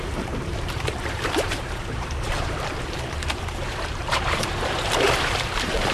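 A fishing boat's engine running steadily with a low hum. Water and wind noise swell over it now and then, most strongly about four and a half seconds in.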